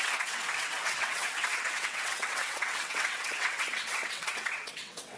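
An audience applauding, dying down near the end.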